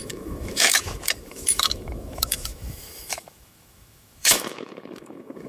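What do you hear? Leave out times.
Cobray Terminator single-shot, open-bolt 12-gauge shotgun: a scatter of metallic clicks and clacks as the gun is handled.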